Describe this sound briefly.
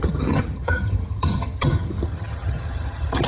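A spoon stirring and scraping around a stainless steel pot in repeated short strokes while onions and kimchi fry, with faint sizzling underneath.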